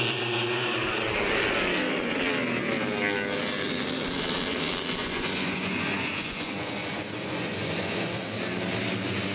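A pack of 150cc four-stroke underbone racing motorcycles running hard at high revs as they pass. Several engines are heard at once, and their pitch bends down as the bikes go by about one and a half to three and a half seconds in.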